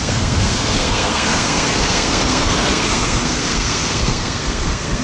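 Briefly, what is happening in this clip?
Steady rain and wind noise on the camera microphone.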